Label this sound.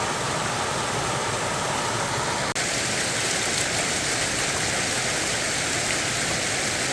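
stream weir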